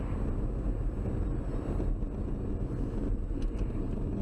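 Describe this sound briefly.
Steady low rumble of a car's engine and tyres heard from inside the cabin while driving.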